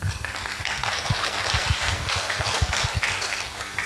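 Congregation clapping: a dense patter of many hands for about three and a half seconds, thinning out near the end.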